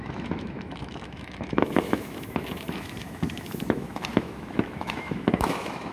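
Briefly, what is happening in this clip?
Many aerial fireworks going off across the neighbourhood: a continuous run of overlapping bangs.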